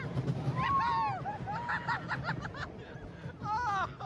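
Roller coaster riders screaming, whooping and laughing, several voices overlapping, over the low steady rumble of the steel coaster train running along its track.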